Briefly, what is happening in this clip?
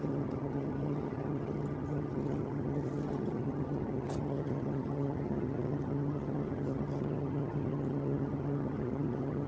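Steady airliner cabin noise, an even rush of engine and air, with faint rustling and scratching of fingernails on a paper napkin.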